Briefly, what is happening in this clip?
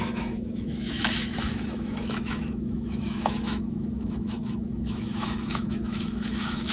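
Soft paper rustles and scrapes as a picture book's pages are handled and turned, over a steady low hum.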